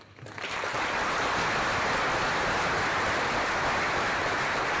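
Audience applauding: a few scattered claps that swell within the first second into steady, dense applause.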